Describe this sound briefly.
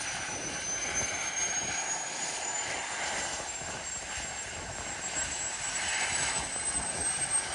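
A turbine helicopter with a ducted fan tail starting up on the ground. A thin turbine whine climbs steadily in pitch as the engine spools up, while the rotor noise grows louder throughout.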